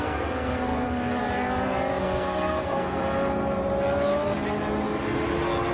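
Several racing superbike engines running hard on the circuit, their overlapping pitches gliding up and down as the bikes pass and pull away.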